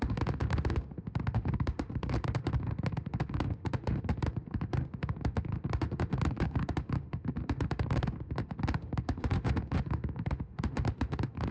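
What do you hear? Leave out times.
Fireworks finale.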